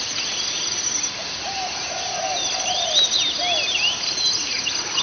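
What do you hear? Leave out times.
Early-morning dawn chorus of wild birds.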